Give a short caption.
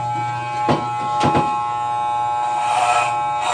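Electric hair clippers buzzing steadily while shaving long hair off a head.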